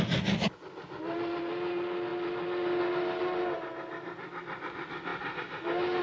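Steam locomotive chugging in a fast, even rhythm that stops about half a second in. Then comes its steam whistle, a chord of several tones blown twice: one blast about two and a half seconds long, and a second starting near the end.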